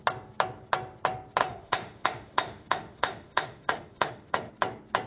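Dead blow hammer tapping the steel lower control arm in a quick, steady rhythm of about three to four light blows a second, knocking the arm along to line its bolt holes up with the holes in the frame.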